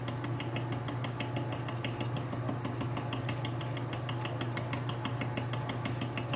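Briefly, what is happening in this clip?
Atlas metal lathe running slowly with a steady motor hum while an arbor-mounted gear cutter takes a light cut into a bevel gear blank.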